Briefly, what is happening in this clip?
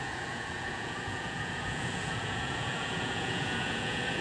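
JR Central 313-series electric train accelerating away from a station: the inverter and traction motors give a whine that climbs steadily in pitch as speed builds, over the rumble of the wheels and cars passing.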